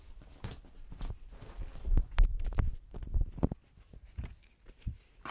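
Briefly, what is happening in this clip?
Irregular knocks, clicks and rustles of the Numatic NRV 200 tub vacuum cleaner being handled, with quiet gaps between them.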